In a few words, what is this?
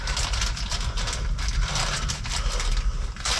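handling noise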